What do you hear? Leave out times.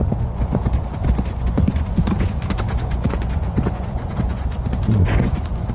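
Hoofbeats of a ridden horse on a sand arena surface, coming in irregular runs of sharp clip-clops as it moves off and canters.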